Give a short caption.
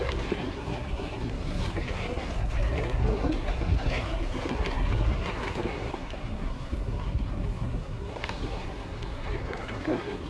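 Wind buffeting the microphone in uneven gusts over the wash of the sea against a concrete breakwater.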